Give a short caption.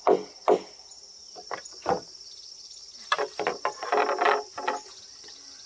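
Wood being worked by hand.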